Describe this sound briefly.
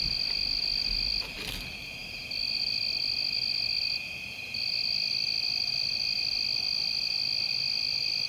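Dusk chorus of insects: several layers of steady, high-pitched trilling.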